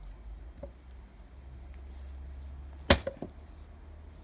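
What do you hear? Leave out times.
Splitting axe chopping firewood rounds on a chopping block.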